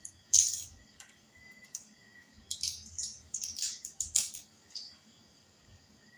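A metal spoon tapping and cracking the shell of a boiled balut egg: one sharp tap about half a second in, then a run of quick crackling clicks in the middle.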